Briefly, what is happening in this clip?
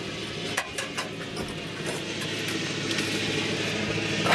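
An engine running steadily nearby, a hum that swells gradually and breaks off abruptly several times, with a few light clicks over it.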